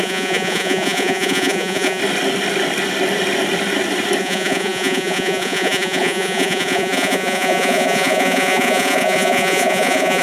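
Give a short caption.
Rapido OO-gauge Metropolitan Railway E-Class tank engine model running on a rolling road: the steady whirr of its electric motor and geared drive, with the rollers turning under the wheels.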